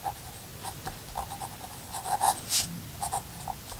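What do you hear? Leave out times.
Pen tip scratching across paper in short, irregular strokes as words are handwritten in cursive. Faint.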